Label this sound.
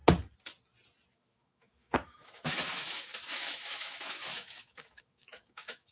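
plastic packaging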